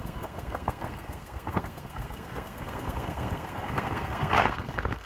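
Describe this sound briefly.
A truck driving along, its engine and road noise mixed with wind rushing over the microphone.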